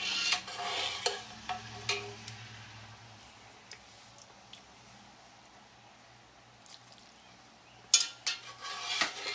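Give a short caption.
Metal utensil clinking and scraping against a large cast iron dutch oven, a Birmingham Stove & Range #12, in two bouts.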